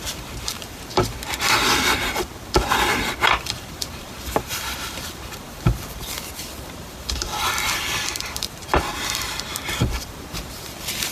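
Paper being handled and rubbed, in two spells of soft rustling about one and seven seconds in, with a few sharp taps; the loudest tap comes about three seconds in.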